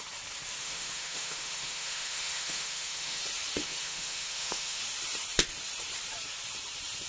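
Sliced onions sizzling steadily in hot oil in a metal wok as they are stirred with a spatula, with a few faint clicks and one sharp knock about five seconds in.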